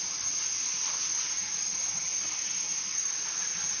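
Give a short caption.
Handheld shower sprayer running steadily, water spraying onto a wet dog's coat and into the bathtub as the dog is rinsed.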